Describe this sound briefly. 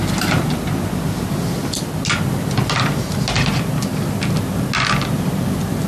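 Small plastic toy cases and doll parts clicking and knocking as they are handled on a tabletop: scattered light clicks.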